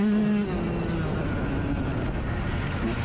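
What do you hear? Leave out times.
2018 Yamaha YZ125's 125 cc two-stroke single-cylinder engine under hard riding, its revs climbing and dropping again and again as the throttle is worked.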